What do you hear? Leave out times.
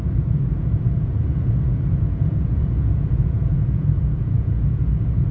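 Cabin sound of an Embraer E175 jet's GE CF34 turbofans spooling up for takeoff.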